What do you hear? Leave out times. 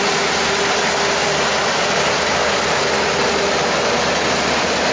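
Claas Jaguar 970 forage harvester chopping corn, its engine and cutterhead running loud and steady, together with tractors pulling silage wagons alongside.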